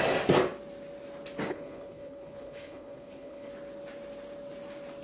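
A short burst of rustling or handling noise ending in a clack, then a quiet room with a steady faint hum and a couple of light knocks.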